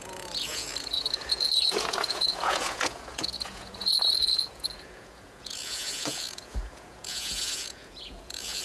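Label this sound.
insect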